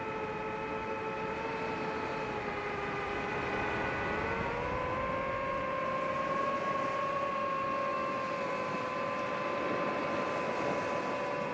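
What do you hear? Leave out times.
DJI FPV drone's motors and propellers whining steadily in flight, a multi-toned hum over a hiss. The pitch dips slightly.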